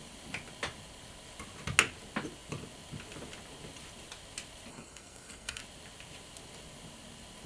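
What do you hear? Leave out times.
Small plastic clicks and taps from the SJ4000 action camera's housing parts being handled and pressed together, scattered and irregular.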